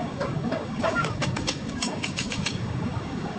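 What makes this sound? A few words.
tapping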